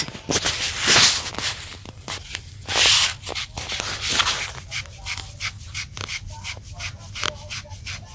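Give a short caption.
Copper pipe fittings being handled: irregular metallic clicks and taps.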